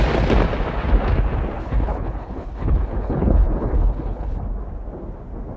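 Heavy rain falling, with a deep rumble underneath that swells and fades.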